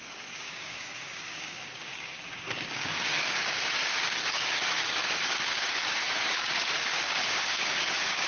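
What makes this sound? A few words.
rain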